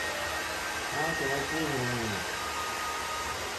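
A hand-held hair dryer blowing steadily into a dog's wet coat: an even rushing whir with a faint high whine that shifts slightly in pitch. About a second in, a short voice-like sound rises and falls in pitch for about a second.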